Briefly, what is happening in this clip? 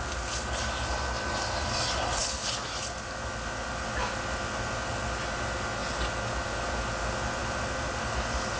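Steady hiss of lawn sprinklers spraying, with a constant mechanical hum underneath.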